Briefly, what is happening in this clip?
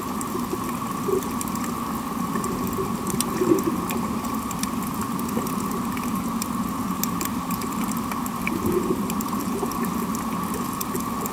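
Underwater coral reef soundscape: a continuous crackle of scattered fine clicks, typical of snapping shrimp, over a steady hum.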